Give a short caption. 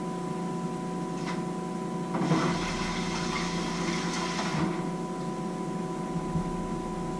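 Kitchen work sounds over a steady electrical hum.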